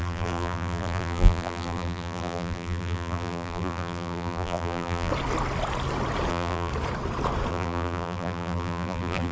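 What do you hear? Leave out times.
Small waves washing and lapping against shoreline rocks, with a faint low hum underneath.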